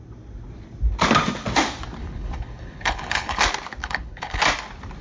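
Nerf blasters in a close-range dart fight: an irregular run of loud, sharp clacks and snaps from blasters being fired and primed, starting about a second in.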